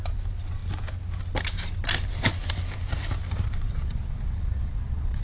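Paper banknotes being handled and slid into a clear plastic binder pocket: scattered light rustles and soft taps at uneven times, over a steady low hum.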